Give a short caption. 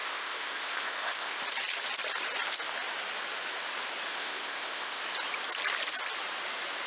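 Shallow river running over a stony bed: a steady rush of flowing water, broken now and then by short sharp crackles and splashes.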